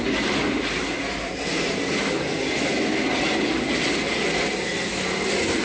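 Reve D RDX 1/10 rear-wheel-drive electric RC drift car being driven, its motor and sliding tyres swelling and easing in waves as it is throttled.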